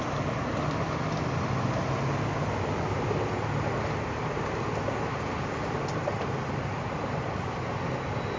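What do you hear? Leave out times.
Steady rumbling noise aboard a moving river boat: engine drone mixed with the rush of water.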